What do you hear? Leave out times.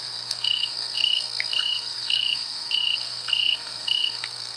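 Night insect chorus: a steady high-pitched drone of crickets.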